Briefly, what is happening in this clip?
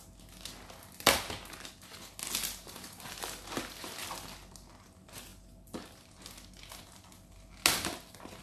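Black plastic mailer bag crinkling and rustling as it is handled and pulled open around a cardboard box, with irregular sharp crackles and some tearing of the plastic.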